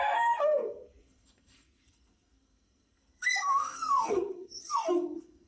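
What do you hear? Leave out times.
Overexcited dog whining in protest at being held back on its leash.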